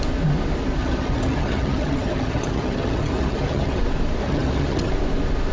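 A few faint, sharp computer mouse clicks, scattered and irregular, over faint room tone.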